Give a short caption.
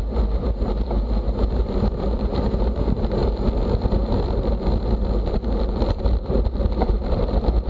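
Steady, loud wind rumble on the microphone of a camera riding along in a bicycle race.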